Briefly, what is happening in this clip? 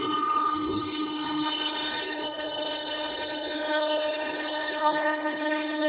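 ATC spindle of a 1325 CNC router running with a steady whine, its bit carving a wooden log that turns on the rotary axis.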